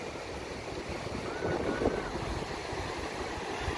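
Surf breaking on the shore mixed with wind buffeting the phone's microphone: a steady rushing noise with an uneven low rumble. A faint short high-pitched call sounds twice near the middle.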